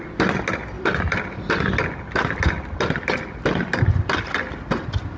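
Two pogo sticks bouncing on hard paving: a quick, uneven run of knocks, about three a second, which thins out near the end.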